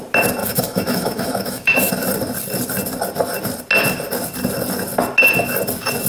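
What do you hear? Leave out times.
Stone pestle pounding and grinding dried arbol peppers and coarse salt in a stone mortar: about seven sharp knocks at uneven intervals, each with a short ringing tone, with gritty crunching and scraping between them.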